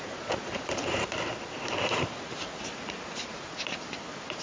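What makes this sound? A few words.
fabric rustling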